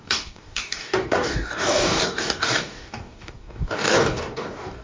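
Battery-powered drill with a Phillips bit running in short bursts, backing screws out of a range's sheet-metal back panel, with clicks and knocks of metal between the bursts.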